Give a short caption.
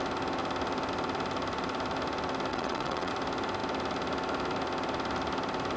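Super 8 film projector running: a steady mechanical whir with a constant hum of several steady tones, unchanging throughout.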